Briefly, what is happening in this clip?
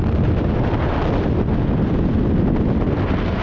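Loud, steady rush of freefall wind over the camera microphone.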